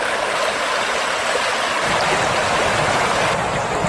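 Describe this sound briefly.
Vale of Rheidol Railway's narrow-gauge 2-6-2T steam tank locomotive No. 9 working a train.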